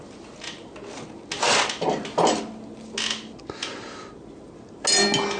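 Locking pliers working at a steel pin in a lathe's brake bell crank: scattered metal-on-metal scrapes and clicks with a couple of short squeaks, then a sharp metallic clank that rings on briefly near the end.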